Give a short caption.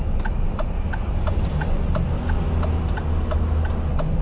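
Cab interior of a Volvo FH Aero truck on the move on a wet road: steady low engine and road rumble with tyre noise.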